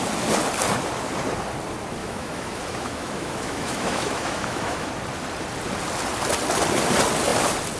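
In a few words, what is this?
sea waves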